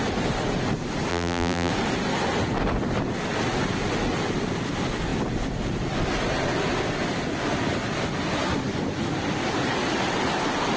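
Hurricane-force wind blowing hard and buffeting the microphone: a loud, steady rushing noise with small surges.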